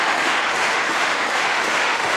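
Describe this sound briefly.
Audience applauding: dense, steady clapping from many hands that keeps an even level throughout.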